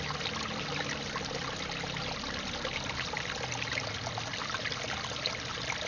Paper Dome, 桃米里 Nantou County - Flow sound
sound of the Flow
Zoom H2n MS+XY
24 March 2016, 07:01